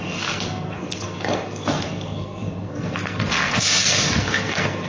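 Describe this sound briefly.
A chow chow crunching dry kibble from a foam tray, irregular crunches and clicks.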